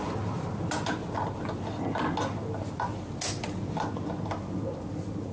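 Irregular small metallic clicks and taps of pliers working on a dial indicator's magnetic-base stand, with one sharp, louder click about three seconds in.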